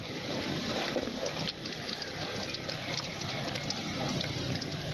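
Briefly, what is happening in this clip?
Fish pieces sizzling and crackling in hot oil in a steel kadai, a steady dense crackle.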